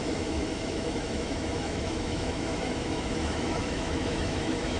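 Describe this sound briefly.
Empty iron-ore wagons of a freight train rolling past close by: a steady, continuous rolling noise of steel wheels on the rails.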